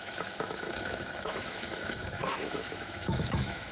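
Chopped cucumber mass tipped from a bowl into a pot of hot vinegar syrup: soft wet sliding and plopping with a few light knocks, over a faint sizzle.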